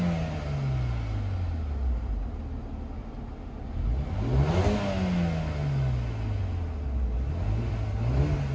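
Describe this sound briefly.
The 2021 Mercedes-AMG A35's turbocharged four-cylinder engine is revved in park, heard from inside the cabin.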